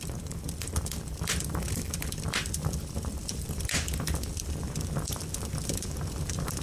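Fire crackling, with scattered sharp pops over a low steady rumble; the loudest pop comes about three and a half seconds in.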